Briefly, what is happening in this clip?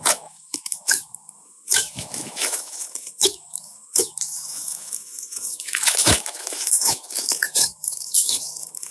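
Hands kneading and squishing a large soft, glossy slime mixed with small beads: irregular crackling clicks and wet pops.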